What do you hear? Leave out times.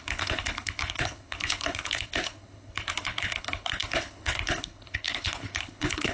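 Typing on a custom 96% mechanical keyboard with Gateron Ink V2 Black linear switches lubed with Krytox 205 G0, an aluminium plate and white PBT keycaps.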